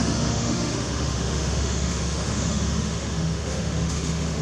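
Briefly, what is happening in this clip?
A steady, low engine hum over an even background rumble, like traffic or a motor running nearby.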